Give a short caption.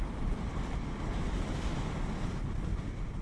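Airflow rushing over the microphone of a camera on a tandem paraglider in flight.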